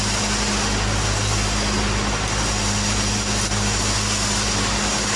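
Steady low hum over an even background hiss, like a running fan or kitchen appliance, unchanging throughout.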